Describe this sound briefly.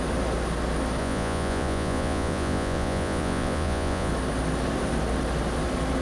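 Diesel railcar engine idling while the train stands at the platform, heard from inside the cab: a steady drone with a faint high whine.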